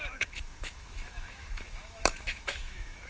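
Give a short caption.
Scattered sharp knocks of cricket balls striking bats in the training nets.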